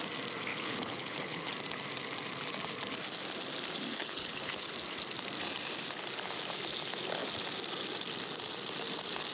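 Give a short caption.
Wood duck breast fillets and drumsticks sizzling in hot oil in a frying pan over a camp stove, a steady loud hiss.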